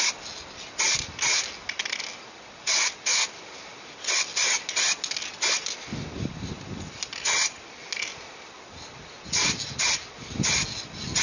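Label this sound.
spray paint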